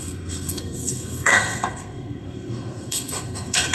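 A small ceramic bowl clinking against a glass mixing bowl and being set down on a stone counter. There is one sharp clink about one and a half seconds in, then a few more knocks near the end.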